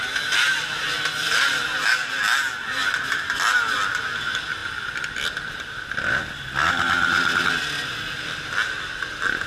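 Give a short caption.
Many enduro dirt-bike engines running as a pack of riders rolls past at low speed.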